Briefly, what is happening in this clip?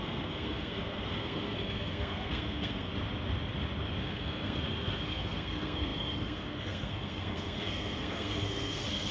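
Freight train of autorack cars rolling past close by: a steady rumble and clatter of steel wheels on rail, with a high squeal held throughout.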